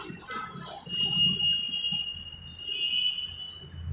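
A thin, high-pitched steady tone, like a faint whistle, begins about a second in and holds for nearly three seconds over quiet room noise, after a short hissing rustle.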